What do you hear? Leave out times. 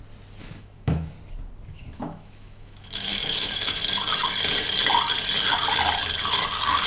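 Ice cubes clinking and rattling in a tall glass as a cocktail is stirred with a chopstick: a couple of knocks first.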